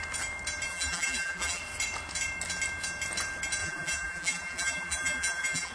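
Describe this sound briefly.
Railroad grade-crossing bell ringing with rapid, evenly spaced strikes as the crossing clears after a train has passed and the gates rise.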